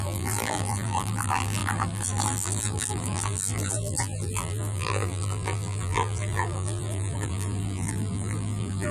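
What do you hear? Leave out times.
American Cocker Spaniel eating dry kibble from a bowl: irregular crunching and chewing, with kibble clicking against the bowl. A steady low hum runs underneath.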